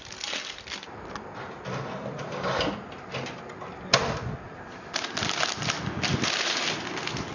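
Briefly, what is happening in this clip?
Hands handling computer parts: a foil anti-static bag crinkling as it is unwrapped, with irregular clicks and taps of plastic parts.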